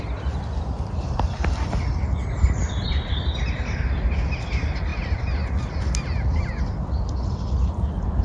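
Birds calling and chirping outdoors over a steady low rumble, with a stretch of calls in the middle and a few more near the end.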